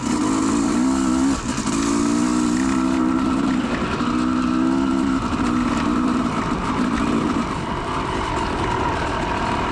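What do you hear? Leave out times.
Yamaha YZ two-stroke dirt bike engine being ridden hard off-road, its pitch climbing and falling over and over as the throttle opens and closes.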